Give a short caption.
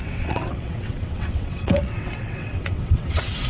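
Aerosol can of brake cleaner spraying through its straw into a trailer brake drum's hub: three bursts of hiss.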